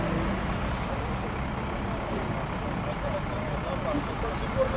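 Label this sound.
vehicle engine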